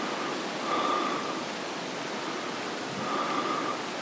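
Steady rush of running water at a small spring-fed stone fountain, with a faint higher tone that comes and goes every couple of seconds.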